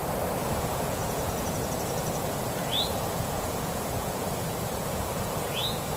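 Open-air ambience: a steady rushing background noise, with two short rising bird chirps about three seconds apart and a faint, rapid insect-like ticking about half a second in.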